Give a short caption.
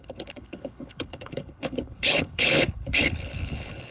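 Ryobi cordless drill with a socket bit backing out the coat-hook screw in a car headliner: a run of sharp mechanical clicks and short bursts.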